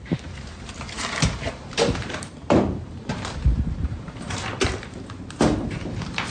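Irregular knocks and clunks of a steel cabinet being handled, its door and shelves knocked as it is poked around, the loudest knock a bit under two and a half seconds in.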